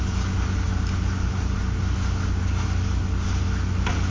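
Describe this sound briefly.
Steady low machine hum.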